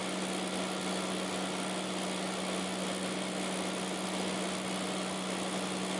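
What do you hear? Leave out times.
Cessna 210's six-cylinder piston engine and propeller drone steadily in cruise, heard inside the cabin, with a steady low hum and rushing air noise.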